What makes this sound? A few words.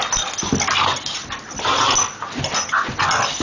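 dogs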